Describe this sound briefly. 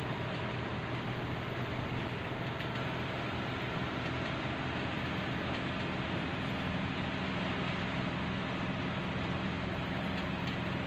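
Intercity coach's diesel engine running steadily at highway speed, with tyre and road noise, heard from inside the bus.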